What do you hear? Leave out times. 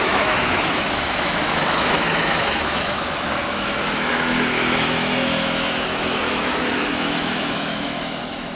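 Jet engine noise from a Boeing 777 rolling along the runway.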